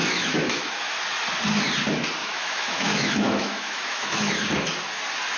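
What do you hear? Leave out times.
Corded auto-feed screw gun driving collated screws down through plywood into the subfloor. A steady motor whine drops in pitch each time a screw is driven.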